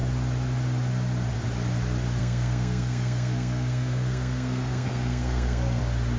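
A small tour boat's motor running with a steady low drone.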